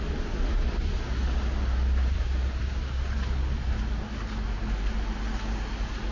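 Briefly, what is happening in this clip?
Steady road traffic noise from the bridge approach behind a roadside noise barrier, mixed with the hiss of rain.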